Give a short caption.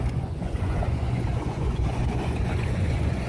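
Wind buffeting the microphone, a steady low rumble, over a faint wash of calm sea water at the shore.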